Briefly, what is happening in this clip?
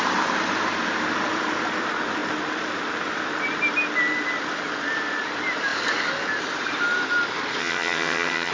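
Steady rushing noise of wind and tyres while riding a bicycle along a city street, with car traffic in the background.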